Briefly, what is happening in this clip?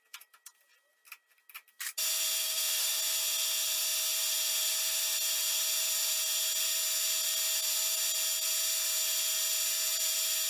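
A few clicks and knocks as an aluminium disc is clamped in a four-jaw lathe chuck.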